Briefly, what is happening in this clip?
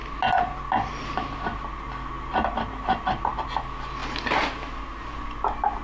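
Light metallic clicks, clinks and scrapes of small steel parts being handled: a clutch drum fitted onto a sprocket shaft on a steel plate.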